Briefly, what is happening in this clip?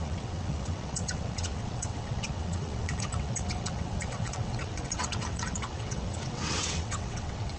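Old engine oil dripping from the car's underside into a catch pan as the last of it drains, in faint, irregular drips.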